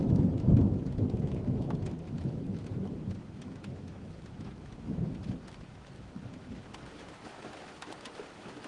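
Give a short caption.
Rolling thunder from a nearby storm.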